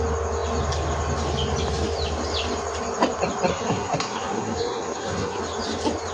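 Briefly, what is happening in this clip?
A steady buzzing hum.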